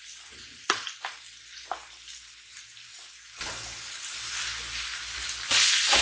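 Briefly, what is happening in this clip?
Chopped peppers, onion and chicken sizzling in a frying pan, with the scrape and tap of a spatula stirring them.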